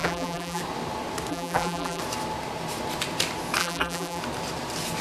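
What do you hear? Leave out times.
1989 Topps baseball cards being handled by hand, with a few short, sharp paper clicks and rustles as the cards are slid and flipped, over a steady background hum.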